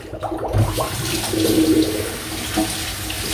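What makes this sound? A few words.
water tap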